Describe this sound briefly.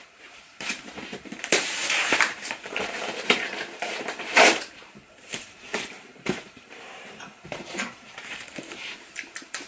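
A thick paperback booklet, held in the teeth, being torn apart by hand.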